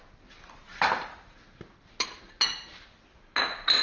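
Crockery and cutlery being set down and handled on a kitchen counter: a series of five or six separate knocks and clinks, the last two ringing briefly.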